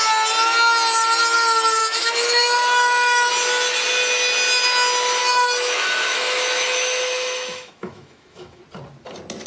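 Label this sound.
router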